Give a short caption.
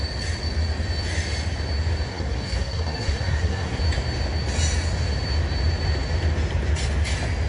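Freight cars rolling past on a curve with a steady low rumble.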